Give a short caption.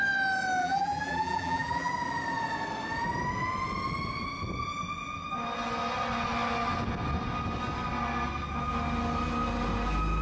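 Rosenbauer Commander tiller ladder truck responding with its siren winding up from low to a high held wail.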